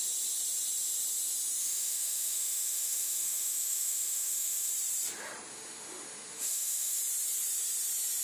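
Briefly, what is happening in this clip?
FEBA 2L 200 lathe log slitter running, a steady high hiss as its circular blades cut a log of adhesive tape into rolls.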